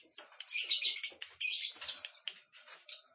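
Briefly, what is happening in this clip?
Many caged lovebirds chattering and trilling together, a dense high-pitched twittering that comes in quick bursts with short breaks between.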